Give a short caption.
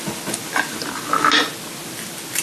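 Light metallic clicks and taps from handling a brass lock cylinder and working a thin metal shim into the face of its plug.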